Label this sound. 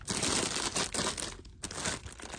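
plastic bag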